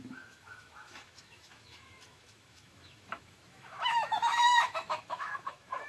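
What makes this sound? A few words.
rooster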